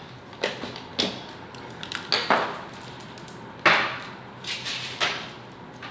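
A handful of sharp knocks and clatters, about five in all, each trailing off briefly, the loudest about three and a half seconds in.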